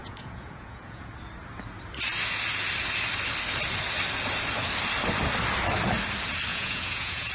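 An aerosol can of red temporary hair-colour spray hissing in one continuous spray; it starts abruptly about one and a half seconds in. Near the end a short cry rises and falls in pitch over the hiss.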